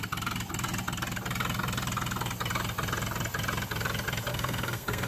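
Ford doodlebug tractor's original engine idling steadily, with an even low pulsing beat.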